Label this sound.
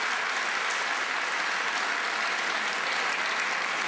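applause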